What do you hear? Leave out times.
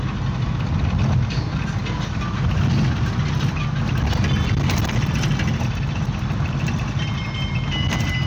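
Mahindra Bolero Pickup's diesel engine and road noise heard inside the cab while cruising, a steady low drone.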